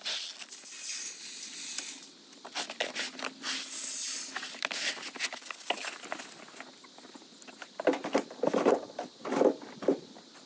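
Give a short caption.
Rustling and crunching footsteps in dry grass.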